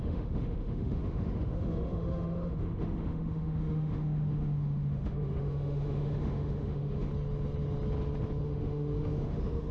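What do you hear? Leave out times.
Suzuki GSX-R750 inline-four sport-bike engine running under way, its pitch gently rising and falling with road and wind noise.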